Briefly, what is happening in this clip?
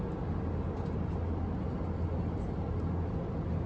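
Steady, loud cabin drone of an Airbus A321-232 in flight, engine and airflow noise heard from a passenger seat, with a faint steady whine over a deep hum.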